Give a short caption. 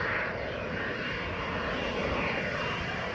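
Jet noise from a Marine AV-8B Harrier's Pegasus turbofan, loud and continuous as the jump jet flies slowly past overhead, with tones sweeping up and down through the noise as it moves.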